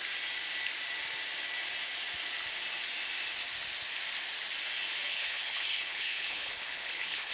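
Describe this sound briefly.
Steady hiss of room ambience.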